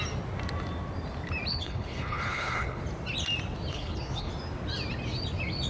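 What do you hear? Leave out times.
Garden birds chirping and calling throughout.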